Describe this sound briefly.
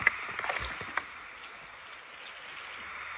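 Steady rush of river water.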